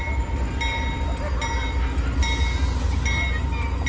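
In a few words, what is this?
train horn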